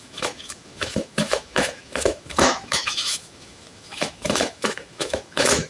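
Tarot deck being shuffled by hand: quiet, irregular soft slaps and flicks of the cards, with a short pause about three seconds in.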